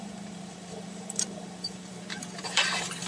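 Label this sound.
pipe cutter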